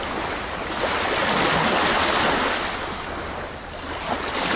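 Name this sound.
ocean waves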